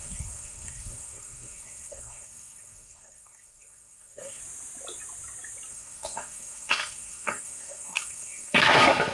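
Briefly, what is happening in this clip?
Sharp knocks and clacks from a man crossing a stony creek bed with a bundle of firewood on his shoulder.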